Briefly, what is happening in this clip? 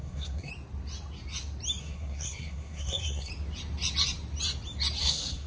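Small birds chirping: many short, high chirps in quick runs throughout, over a low steady rumble.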